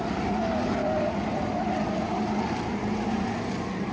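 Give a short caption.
Race car engines running around the track.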